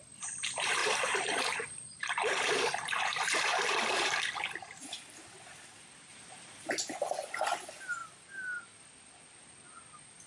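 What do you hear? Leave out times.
Shallow stream water splashing and sloshing in irregular bursts, stirred by a stick and hands among submerged tree roots at the bank.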